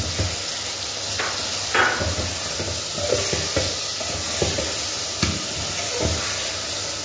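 Cauliflower, peas and freshly added tomato sizzling in hot oil in a pressure cooker, stirred with a metal ladle that scrapes and knocks against the pot now and then.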